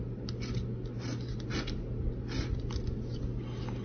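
A plastic scratcher tool scraping the coating off a scratch-off lottery ticket in a series of short, faint strokes, over a steady low hum.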